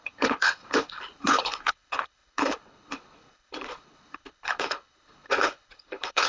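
A person biting into and chewing a piece of edible chalk: a run of crisp, irregular crunches close to the microphone, loudest in the first two seconds.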